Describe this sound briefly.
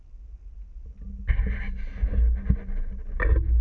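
Wind buffeting the microphone with a steady rumble, over a Jeep's engine working as it crawls over boulders.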